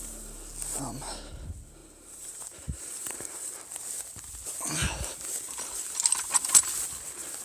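Grass and brush rustling with scrapes as a rusted metal piece of old equipment is dragged up out of the undergrowth by hand, with a few sharp knocks about six and a half seconds in.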